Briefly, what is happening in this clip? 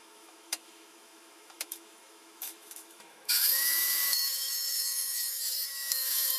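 Sharp clanks of steel strips being handled.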